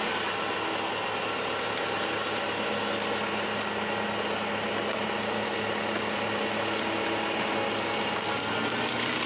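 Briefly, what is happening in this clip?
Trackless MT7 tractor's diesel engine and hydraulic boom flail mower running steadily, the engine's pitch shifting several times as the boom is moved and loaded.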